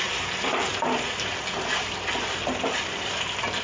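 Steel spoon stirring gram-flour gatte pieces through hot oil and spices in a stainless steel kadhai: a low steady sizzle, with the spoon clinking and scraping against the pan several times.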